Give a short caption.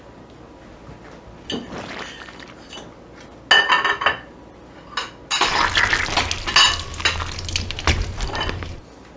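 A fork clinking and scraping on ceramic plates, and plates knocked and slid on a stone countertop: scattered clinks and knocks.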